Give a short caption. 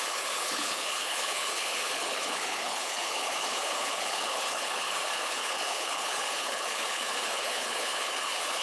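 Hand-held blow dryer running steadily, a loud rush of air with a faint motor whine, while it dries and sets gel in hair.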